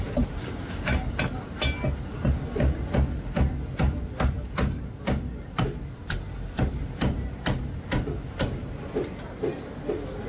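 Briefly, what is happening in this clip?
Heavy cleaver chopping roast meat on a wooden chopping block.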